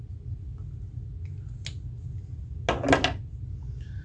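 Small makeup items clicking and rattling as they are handled while rummaging through a bag: a single click about two seconds in, then a quick cluster of sharper clicks about three seconds in.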